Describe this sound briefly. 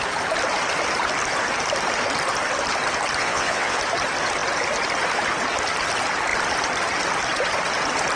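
Running river water, a steady, unbroken rush of flowing water.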